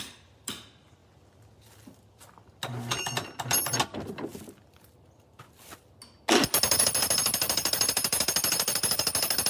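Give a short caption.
A few scattered wooden knocks as the black ash log is handled.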